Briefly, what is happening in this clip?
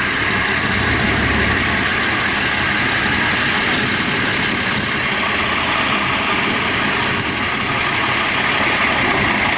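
Small narrow-gauge diesel locomotive running steadily as it hauls a train of wagons past, its engine mixed with the noise of the train rolling along the track. The level stays fairly even throughout.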